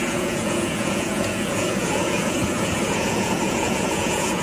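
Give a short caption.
Handheld gas blowtorch running with a steady rushing flame noise as it sears cubes of beef on a flat griddle.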